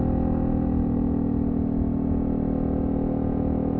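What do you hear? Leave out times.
Honda C70's small four-stroke single-cylinder engine running steadily at held revs through a banana-style ('pisang') exhaust.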